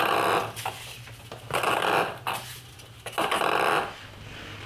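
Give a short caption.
Table tennis paddles being hung on the wooden pegs of a wall-mounted holder and ping pong balls set on its wooden shelf.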